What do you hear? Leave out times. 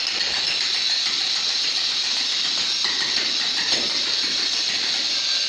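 A steady high hiss, with faint scraping and light clinks of broken stone tile pieces being pried loose and moved by hand.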